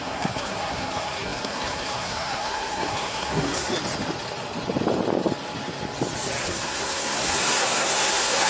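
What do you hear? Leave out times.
Double-decker tour bus engine running close by, with people talking in the background.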